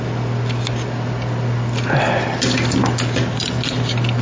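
Small plastic clicks and ticks from handling a disassembled computer mouse's plastic shell and circuit board: a single click about a second in, then a quick cluster of clicks from about two and a half seconds in, over a steady low hum.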